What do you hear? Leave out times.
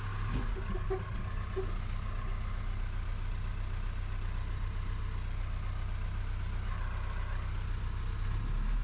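Tractor engine running steadily, with scattered knocks and rattles; the engine note changes briefly a couple of times.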